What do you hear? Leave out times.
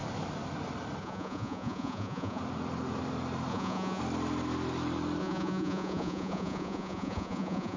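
Heavy Hino truck diesel engine pulling steadily under load up a steep incline, holding a constant note.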